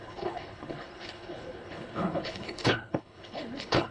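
Claw hammer striking a small steel part into a square steel-tube bracket: two sharp metallic hits about a second apart, each with a brief ring, after some light clatter of tools on the bench.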